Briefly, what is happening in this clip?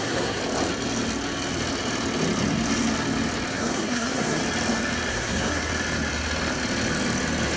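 Samhongsa-built HO-scale brass model of a Southern Pacific U50 diesel locomotive running along its track, its motor and gear drive making a loud, steady mechanical noise: a very noisy running mechanism.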